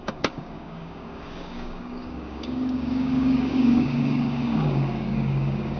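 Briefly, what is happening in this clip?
A few sharp metal clinks as the aluminium lid is set on a roaster pan.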